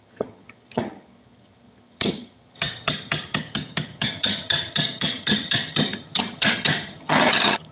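Metal tool work on a motorcycle brake caliper: a few scattered knocks, then a fast run of about twenty sharp hammer taps on metal, some five a second, ending in a half-second burst of noise. A low steady hum follows near the end.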